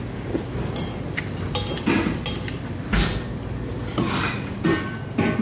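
Chopsticks clinking and knocking against a stainless steel bowl of cold noodles in broth as the noodles are stirred and lifted: several separate sharp clinks, the heaviest a dull knock about three seconds in.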